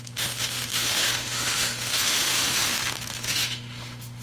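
Clear plastic packaging bag crinkling as it is handled and opened, in irregular bursts that die down about three and a half seconds in.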